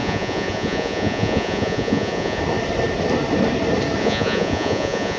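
Indian Railways passenger train coaches rolling past alongside the platform as the train pulls in, a steady, even rumble of wheels on rail.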